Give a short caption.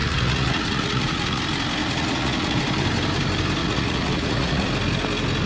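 Ford E-350 ambulance's engine idling steadily.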